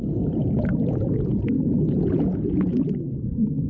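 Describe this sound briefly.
Dense bubbling of carbon dioxide pouring up from dry ice on a pool bottom, heard underwater as a steady, muffled rumble with the high end cut off.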